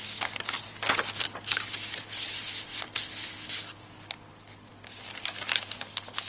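Paper rustling and crinkling as loose paper ephemera tucked into the pages of a handmade junk journal is handled and a page is turned. It eases off for a moment past the middle, then picks up again.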